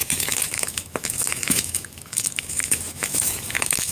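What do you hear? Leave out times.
A Morinaga Milk Cocoa stick sachet being crinkled and torn open by hand: a dense run of irregular sharp packet crackles.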